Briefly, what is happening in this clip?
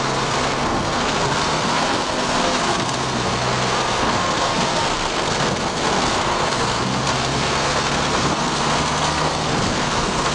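Heavy rain on a moving car, heard from inside the cabin: a steady rush of rain and wet-road noise, with a low engine hum that shifts in pitch now and then.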